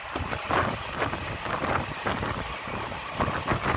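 Passenger express train running at speed, heard from inside the moving coach: steady rolling noise of the wheels on the rails, with wind buffeting the microphone in irregular gusts.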